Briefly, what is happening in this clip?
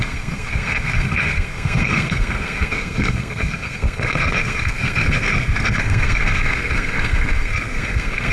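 Mountain bike riding fast down a dirt trail: wind rushing over the microphone and tyres rumbling on the dirt, with frequent short knocks and rattles as the bike hits bumps.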